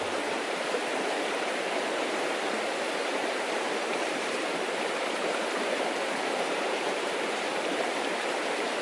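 A small cascading stream running over rocks: a steady, even rush of water.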